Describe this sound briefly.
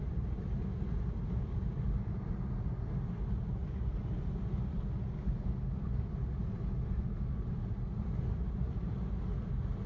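Steady road noise heard inside a vehicle cabin at motorway speed: a continuous low rumble of tyres and engine with a haze of wind noise over it.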